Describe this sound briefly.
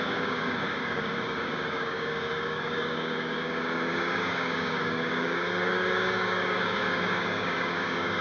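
Rotax 582 two-stroke twin engine and propeller of a Buckeye powered parachute running steadily.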